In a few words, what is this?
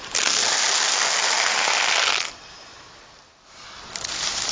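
noodles crushed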